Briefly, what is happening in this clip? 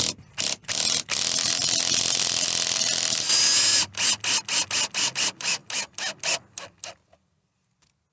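Cordless drill driving speaker mounting screws in three runs.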